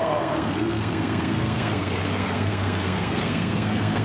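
Engines of several demolition-derby minivans running together, a steady loud drone with a few revs rising and falling.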